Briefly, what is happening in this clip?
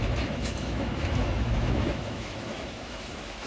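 Vintage tram running on its rails, heard from inside the car.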